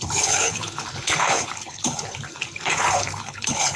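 Chicken pieces being stirred with a metal ladle in a karahi of bubbling spiced liquid over a high flame, as the masala is fried down: wet bubbling and sloshing in swells, with a few sharp clicks of the ladle against the pan.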